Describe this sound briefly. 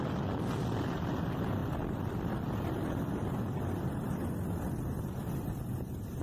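Air blast from an explosion travelling down a tunnel.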